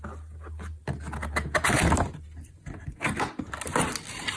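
Cardboard box being opened by hand: flaps pulled and folded back with cardboard scraping and rustling, and a few sharp knocks, the loudest about four seconds in.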